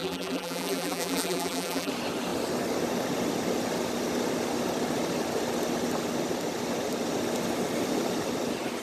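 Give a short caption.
Haier window air conditioner running: the fan blows a steady rush of air with a steady hum.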